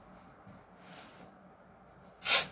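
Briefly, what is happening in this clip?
Sharp hissing breaths forced out with punches while shadowboxing, about ten in all, single or in quick runs of two to four.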